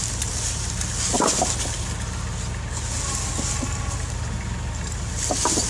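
Tractor engine idling steadily while a tow chain is handled in dry leaves, with sharp metal clinks of the chain about one and a half seconds in and again near the end.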